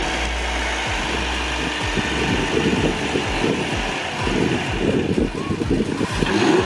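Engine of a 2011 Volkswagen Passat CC, fitted with an aftermarket cone air filter, running with the hood open. It is revved up briefly about six and a half seconds in.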